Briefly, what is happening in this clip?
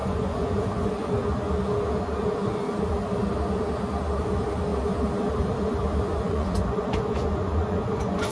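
Electric hair clippers buzzing steadily while cutting hair on a head.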